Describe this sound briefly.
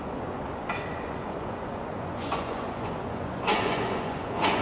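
Steady workshop machinery noise in a wire-rope shop.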